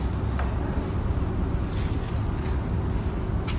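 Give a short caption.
Athletic tape being pulled from its roll and pressed onto a bare foot: a few short, faint scratchy rasps and small clicks over a steady low hum.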